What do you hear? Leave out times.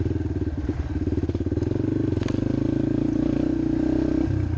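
Yamaha TTR230 trail bike's air-cooled single-cylinder four-stroke engine running under load, its revs rising and falling continuously as the bike is ridden.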